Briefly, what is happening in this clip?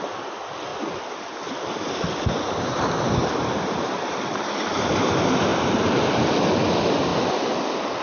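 Sea waves washing on the shore.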